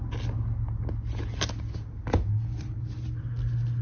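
A trading card being slid into a soft plastic penny sleeve and handled: quiet rustling of card and plastic with a few light ticks.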